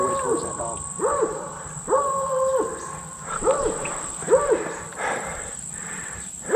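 Blood-tracking dog baying repeatedly, drawn-out calls each holding a steady pitch, about one a second with a short pause near the end. The dog has found the wounded buck and is bayed up on it.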